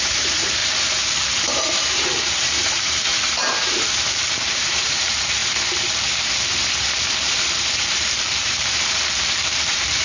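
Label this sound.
stir-frying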